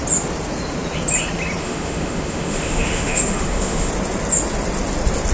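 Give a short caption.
Small birds chirping.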